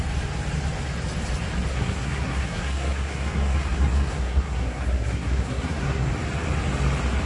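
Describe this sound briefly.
Steady low rumble of road traffic.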